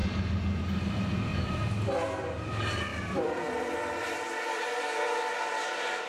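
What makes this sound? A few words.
train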